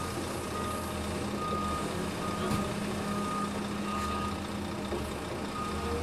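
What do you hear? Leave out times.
Heavy truck engine running steadily at a construction site, with a vehicle's reversing alarm beeping at an even pace.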